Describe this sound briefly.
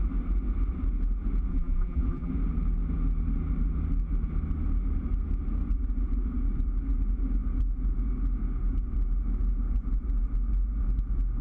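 Steady engine and road noise from a 2003 Daihatsu Terios driving on the open road, heard from inside the cabin.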